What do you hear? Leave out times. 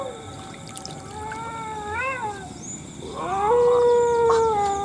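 Long, drawn-out howling wails in three stretches.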